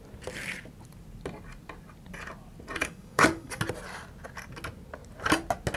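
Pliers and other hand tools picked up and set down on a cutting mat while a paper-tube model rocket is turned over: scattered clicks, knocks and a short rustle, the sharpest knocks about three and five seconds in.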